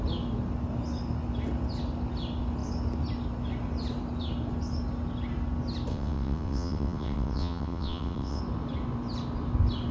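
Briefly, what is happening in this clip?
Small birds chirping steadily in the background, a quick run of short falling chirps, over a steady low hum.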